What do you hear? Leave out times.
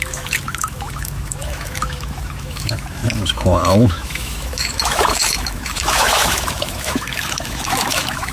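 Shallow stream trickling over a gravel bed, with irregular splashes and stirring of the water throughout, and brief indistinct voices.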